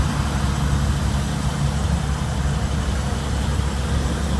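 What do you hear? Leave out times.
BMW X6 xDrive35i's 3-litre twin-turbo inline six idling steadily: an even, low engine hum from the exhaust.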